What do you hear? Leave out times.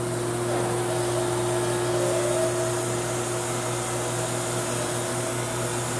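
Wood-Mizer LT50 band sawmill running and its band blade cutting through a box elder log.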